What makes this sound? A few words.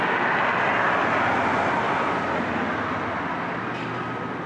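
machinery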